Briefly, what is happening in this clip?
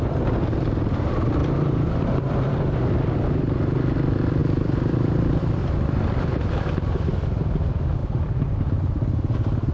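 Honda Foreman 520 ATV's single-cylinder engine running steadily as the quad rides along a dirt trail.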